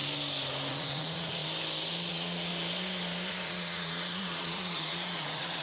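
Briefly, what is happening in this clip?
Oliver 2150 hot farm pulling tractor's diesel engine at full throttle, dragging a weight-transfer sled.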